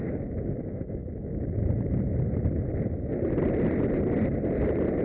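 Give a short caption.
Wind rushing over the microphone of a bicycle-mounted camera while riding, with scattered clicks and knocks from the bike on the road.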